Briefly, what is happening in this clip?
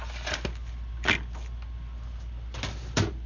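Light clicks and knocks of a PS4 power supply circuit board being handled, lifted out of the console and set down on a workbench.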